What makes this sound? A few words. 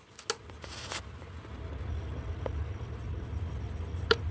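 handling noise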